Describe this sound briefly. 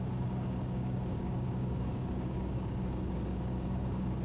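Cessna 172's piston engine and propeller droning steadily, heard inside the cockpit while the plane flies the downwind leg of the traffic pattern.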